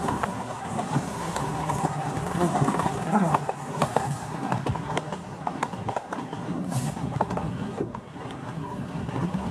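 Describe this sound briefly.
7¼-inch gauge miniature steam train running, heard from an open passenger carriage: wheels clattering on the track with the engine working ahead, a continuous rattling ride noise.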